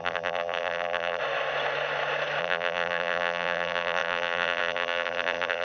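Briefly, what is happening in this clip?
Small dirt-track race car's engine, heard from inside the cockpit.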